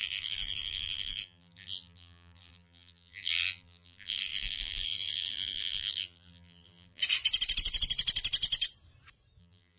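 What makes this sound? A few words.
woodpecker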